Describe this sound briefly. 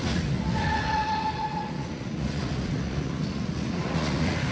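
Freight train of pocket wagons loaded with semi-trailers rolling steadily past: a continuous low rumble with wheel clatter, broken several times by short high squeals from the wheels.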